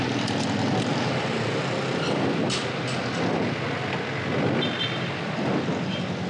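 Yamaha NMAX scooter's engine idling steadily while stopped at the curb, with street traffic around it and a few short clicks and knocks.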